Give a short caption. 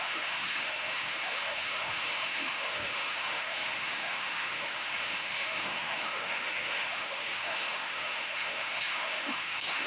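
Steady soft sizzling hiss of cheese-topped puris cooking on a hot tawa over low flame.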